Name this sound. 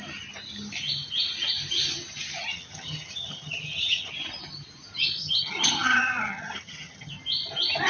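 cat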